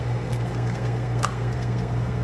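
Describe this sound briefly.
A steady low hum fills the room, with a few faint clicks as the lace, tape measure and marker are handled.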